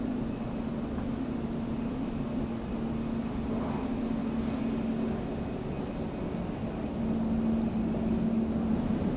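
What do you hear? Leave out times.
Steady running noise of a Mizuho shinkansen at speed, heard from inside the car: an even rumble.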